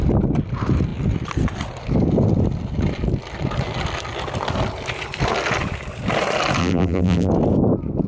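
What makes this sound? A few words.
wind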